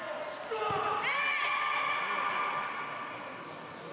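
A single heavy thud of an impact in a pencak silat bout, about a second in, followed by several voices shouting and cheering with rising and falling pitch that fade over the next two seconds, with the echo of a large hall.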